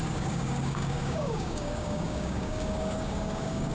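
Inside a Scania OmniLink articulated city bus on the move: a steady low running hum. About one and a half seconds in, a whine falls in pitch, then holds and slowly climbs.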